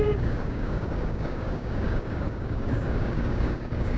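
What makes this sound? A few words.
vehicle horn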